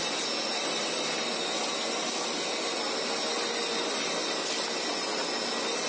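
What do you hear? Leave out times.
PortableWash portable bucket washing machine running steadily, its motor humming as it churns soapy water in the bucket.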